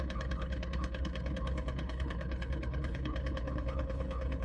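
A ferry's diesel engine running steadily: a loud, even drone with a deep rumble and a fast, regular throb.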